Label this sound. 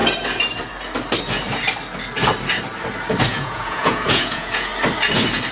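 wardrobe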